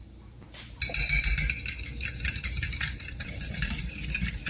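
Wire whisk beating egg yolks in a ceramic bowl: rapid clinking and scraping of the wires against the bowl. It starts about a second in and is loudest at first.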